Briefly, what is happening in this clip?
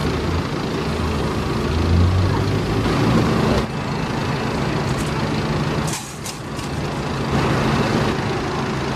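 Truck-mounted manhole cutting rig running: steady engine and hydraulic machinery noise, broken by a few abrupt cuts.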